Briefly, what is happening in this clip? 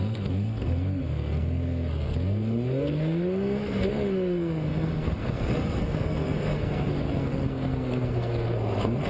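A BMW E30 325's straight-six engine revving up and down repeatedly while the tyres squeal in a drift.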